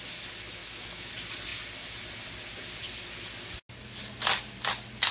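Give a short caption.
Pot of spaghetti at a boil: a steady bubbling hiss.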